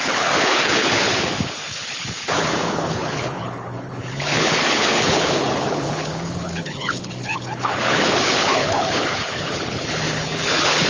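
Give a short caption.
Small sea waves breaking and washing up the beach.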